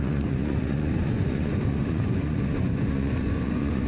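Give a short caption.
KTM RC 390's single-cylinder engine running under way at a steady speed, holding one even note.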